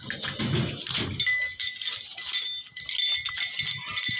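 A short animal call in the first second or so, then steady metallic jingling, like small bells, through the rest.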